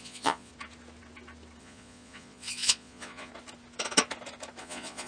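Ratchet on a 13 mm deep socket and wobble extension clicking in short runs of rapid clicks, with a few sharper knocks, as the catalytic converter's flange nuts are worked loose. A steady low hum runs underneath.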